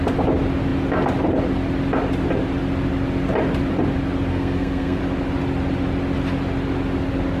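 Scattered metallic clicks and knocks of hand tools at work on an open engine during the first half, over a steady mechanical hum that carries on alone after that.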